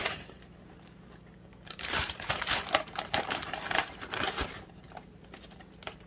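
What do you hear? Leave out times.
Plastic vacuum-seal and zip-top bags crinkling in repeated bursts as raw chicken thighs are moved from one bag into the other.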